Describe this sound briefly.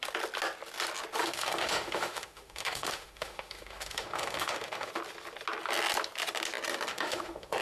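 Clear plastic blister packaging crinkling and crackling in irregular bursts, with many sharp clicks, as it is handled and the plastic straps holding the action figure inside are cut.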